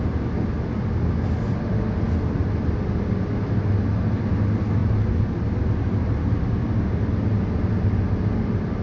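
Cabin sound inside a 2019 New Flyer XN40 natural-gas bus, its Cummins L9N engine running with a steady low hum as the bus slows to a stop in traffic.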